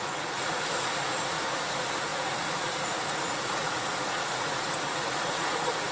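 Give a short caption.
Fast-flowing shallow river rushing over stones: a steady rushing of water.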